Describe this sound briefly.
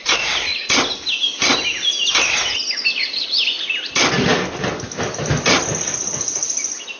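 Sharp scrapes and taps of a small metal trowel working damp sand, with plastic being handled, over birds chirping throughout.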